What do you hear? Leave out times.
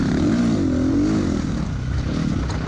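Husqvarna FE350's single-cylinder four-stroke engine, fitted with an uncorking kit, pulling a dirt bike along a trail. Its pitch rises and falls repeatedly as the throttle is opened and eased off, with rumbling wind noise over the camera microphone.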